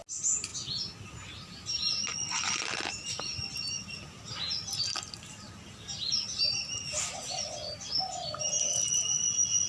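Birds chirping in the background, with a steady high-pitched trill coming in near the end and a short loud scuff about two and a half seconds in.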